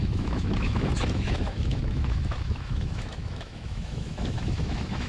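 Wind rumbling and buffeting on the microphone of a moving bicycle, with scattered light clicks and rattles.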